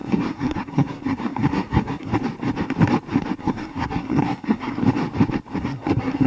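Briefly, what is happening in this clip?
Wind buffeting and handling noise on a hand-held action camera's microphone while running: a constant low rumble broken by frequent irregular knocks.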